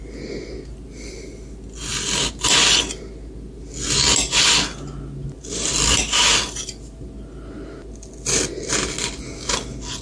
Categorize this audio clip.
Sound effects > Objects / House appliances